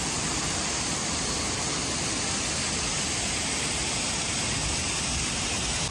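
Wind blowing over the microphone: a steady rushing hiss with an uneven low rumble of buffeting.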